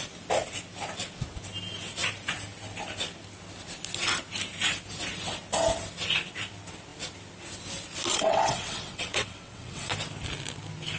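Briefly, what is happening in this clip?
Needle and embroidery thread drawn through cloth stretched taut in an embroidery hoop: faint, irregular scratchy rasps and ticks.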